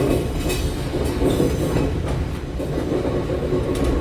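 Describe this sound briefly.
Onboard a JR 115-series electric train's motor car, KuMoHa 115-302, under way: the steady rumble of wheels on rail and running gear.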